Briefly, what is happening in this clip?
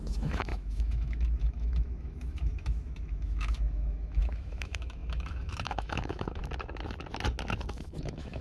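Packaging of a Nature Valley blueberry soft-baked muffin bar being handled, with irregular crinkling and tearing as it is opened.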